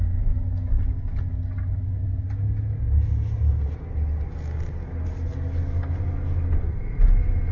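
Van engine and road noise heard from inside the cab: a steady low rumble with a faint hum and a few scattered light clicks and rattles.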